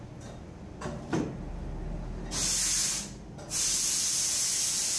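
A knock about a second in, then a loud, steady kitchen hiss starting halfway through. It breaks off for half a second and then resumes.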